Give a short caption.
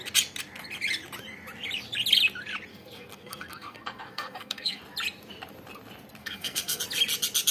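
Budgerigars chattering: a continual warble of short chirps and squawks.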